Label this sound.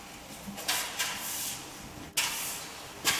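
mop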